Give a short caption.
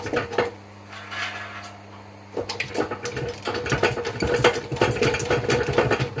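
Rapid mechanical clicking and whirring from a workshop tool in two runs.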